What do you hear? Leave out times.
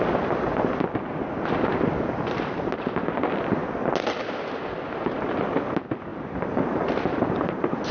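Many fireworks and firecrackers going off at once: an unbroken crackle of overlapping bangs.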